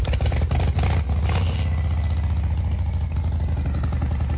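Motorcycle engine running loud at a steady idle with a fast low pulse, coming in abruptly at the start.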